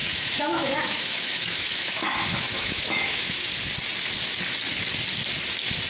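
Meat and seafood sizzling steadily on a tabletop barbecue grill plate, with two sharp knocks about one and a half and two and a half seconds in.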